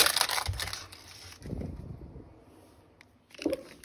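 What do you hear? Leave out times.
Foil-lined plastic snack packet being torn open and crinkled by hand.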